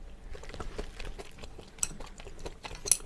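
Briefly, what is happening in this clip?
Small clicks and taps of chopsticks and tableware against plates and bowls as food is handled.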